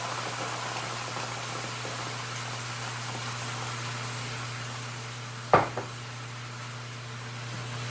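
White wine hissing and simmering as it is poured into a hot nonstick pan of shallot and garlic, over a steady low hum. A single sharp knock, the loudest sound, comes about five and a half seconds in, with a smaller tap just after.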